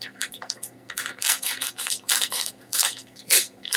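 Irregular sharp clicks and short scrapes of small metal parts being handled and unscrewed: compression fittings for a PC water-cooling loop being opened.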